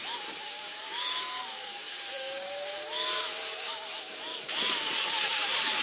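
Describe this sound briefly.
Angle grinder with a 40-grit flap disc sanding a weathered white mahogany fence post. Its motor whine wavers up and down as the disc bites into the wood and eases off, over a steady hiss of abrasive on timber.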